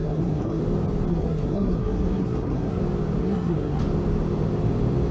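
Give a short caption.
Steady low mechanical hum with a constant tone, the background drone of a running fan or appliance.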